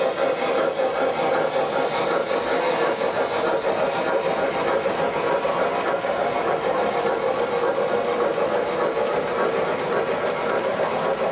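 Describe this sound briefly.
O-gauge model freight train of refrigerator cars rolling past on metal track: a steady, dense clatter of small metal wheels running over the rails.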